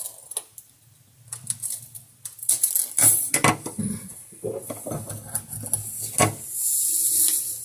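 Single-serve drink-mix stick packet being handled and opened: crinkling with a few sharp clicks. Near the end comes a steady hiss as the powder pours into a glass bottle of water.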